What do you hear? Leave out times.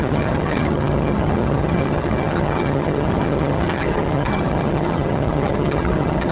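Volvo FH lorry's diesel engine running steadily at low speed, heard from inside the cab, with scattered knocks and rattles as the heavily loaded truck bumps along a rough lane.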